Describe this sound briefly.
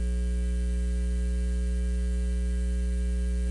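Steady low electrical hum with a stack of evenly spaced overtones; no other sound stands out.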